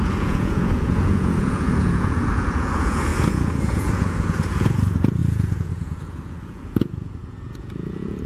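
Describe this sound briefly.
Airbus A320's twin jet engines at takeoff power as the airliner rolls, lifts off and climbs away.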